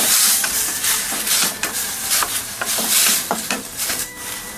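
Diced tomatoes sizzling in hot oil in a stainless steel wok as a wooden spatula stir-fries them, with repeated clicks and scrapes of the spatula on the pan. The sizzle comes in surges and dies down toward the end.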